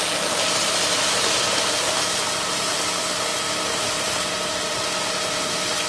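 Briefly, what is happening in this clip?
Tractor engine running steadily under load, driving a SlurryKat vacuum tanker's high-pressure pump, with the steady hiss of the pump's water cannon jet.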